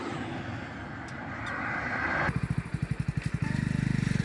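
Rushing wind and road noise heard on a phone microphone from a moving road vehicle. About halfway through the hiss drops away and a heavy, fast-fluttering low buffeting of wind on the microphone takes over.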